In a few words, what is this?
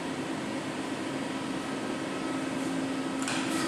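lathe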